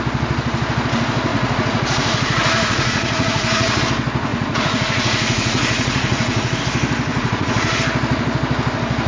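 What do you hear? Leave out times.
Homemade circular saw running steadily under its engine drive, its blade cutting through firewood logs several times.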